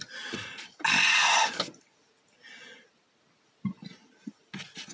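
A man's long, breathy exhale after a drink from a can, about a second in, followed by a few faint short sounds from his mouth and throat.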